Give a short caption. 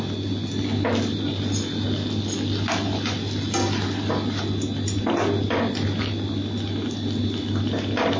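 A spatula knocking and scraping against a metal cooking pan as boiled drumstick pods and potato pieces are scooped out onto a plate.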